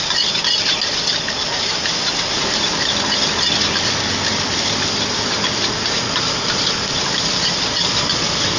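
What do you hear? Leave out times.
Metal spatula scraping and clinking against a steel wok as fried rice is stir-fried, over a steady sizzle and the hiss of the gas burner beneath.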